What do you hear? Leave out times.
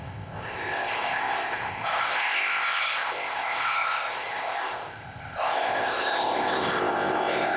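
Freight locomotive's air horn sounding a chord in several blasts as it approaches.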